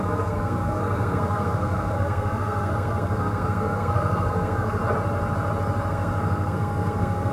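Open safari game-drive vehicle driving along a dirt track: a steady engine drone with road and wind noise, and a constant thin whine running through it.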